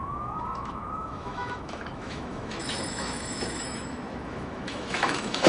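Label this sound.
telephone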